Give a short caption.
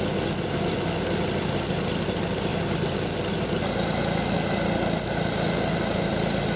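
Small engine of rail-welding equipment running steadily, with a constant hiss over it.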